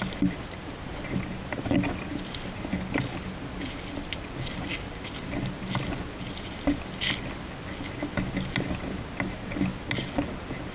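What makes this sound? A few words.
footsteps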